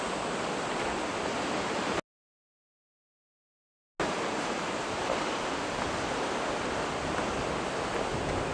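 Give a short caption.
Steady rushing of water, even and unbroken.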